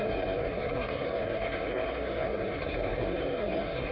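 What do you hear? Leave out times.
Steady machine-like hum with hiss, unbroken throughout.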